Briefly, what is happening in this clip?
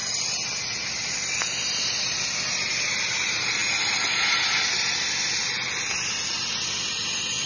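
CNC gantry cutting machine's torch cutting steel plate.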